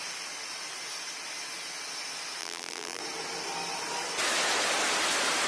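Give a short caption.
F/A-18 Super Hornet jet engines running on a carrier flight deck.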